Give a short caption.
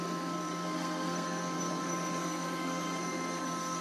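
Stand mixer with a center-post bowl whisking egg whites into meringue on high speed.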